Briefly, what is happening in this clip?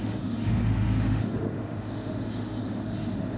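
Heavy wrecker tow truck's engine running while its boom holds a car.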